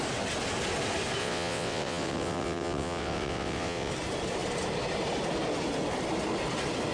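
Union Pacific water tenders and passenger cars rolling past at close range: a steady, unbroken clatter and rumble of steel wheels on the rails.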